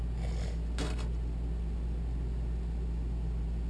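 Steady low drone of the motorhome's onboard generator running. There are two short sharp knocks about half a second in.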